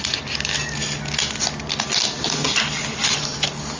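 Handling noises: scattered sharp clicks and light rustling as a plastic lipstick tube is handled and put away and items are rummaged in a cardboard box.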